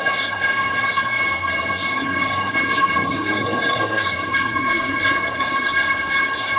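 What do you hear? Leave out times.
Air horn of an approaching CSX freight train's lead locomotive, an ES44DC, sounding for grade crossings.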